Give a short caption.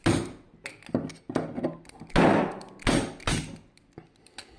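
Metal parts of a dismantled vacuum cleaner motor (armature, steel bracket, stator housing) being handled, knocked together and set down on a wooden desk: irregular clusters of sharp knocks and clinks with quieter gaps between them.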